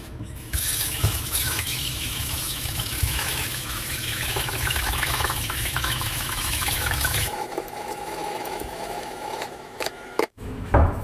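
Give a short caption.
Tap water running into a stainless-steel sink while whole carp are rinsed by hand in a plastic bowl, with scattered knocks and splashes from the handling.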